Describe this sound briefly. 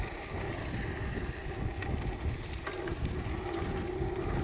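An Orbea Alma H50 hardtail mountain bike rolling down a dirt trail: wind on the action camera's microphone and tyre rumble, with a steady hum under it and scattered sharp clicks.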